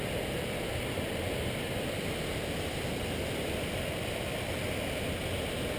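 Steady rushing noise that holds an even level throughout, with no distinct knocks or voices.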